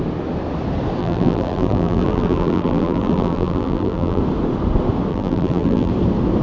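Ocean surf washing in steadily, with wind buffeting the microphone.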